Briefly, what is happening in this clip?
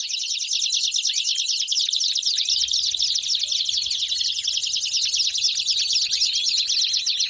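Several domestic canaries singing together in a continuous chorus of fast, high trills and rolls.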